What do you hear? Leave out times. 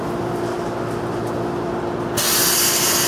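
Running sound inside a JR 211 series electric train moving slowly: a steady hum with a held tone.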